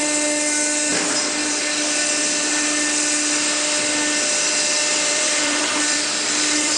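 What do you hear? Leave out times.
Stone-engraving CNC router spindle running steadily, its bit grinding a relief into a marble slab under a water coolant spray: a constant whine over a hissing grind.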